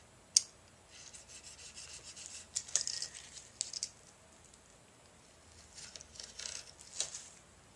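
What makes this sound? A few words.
knife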